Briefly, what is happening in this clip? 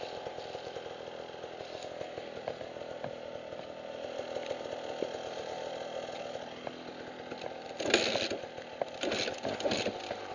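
Dirt bike engine idling steadily at a standstill.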